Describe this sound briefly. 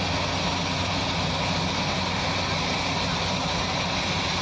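Twin-engine jet airliner taxiing with its engines at low thrust, a steady loud whine and hiss blended with the rush of water-cannon spray, growing slightly louder as the aircraft comes closer.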